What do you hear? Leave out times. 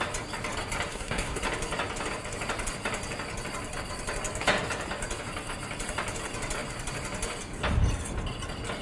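Wire whisk beating egg yolks and water into a sabayon in a stainless steel saucepan, the base of a béarnaise sauce cooking slowly on low heat. The wires make a rapid, steady scraping and ticking against the pan, with a few louder clinks.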